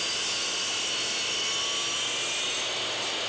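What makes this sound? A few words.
miter saw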